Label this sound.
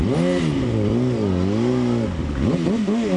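motorcycle engine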